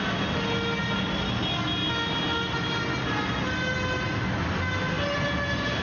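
Big farm tractors' diesel engines running close by, with many vehicle horns sounding at different pitches on and off over the top.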